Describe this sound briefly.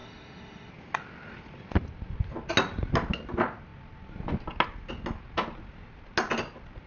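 Metal utensils clinking and tapping against ceramic plates and a small cup, a dozen or so separate clinks. The loudest.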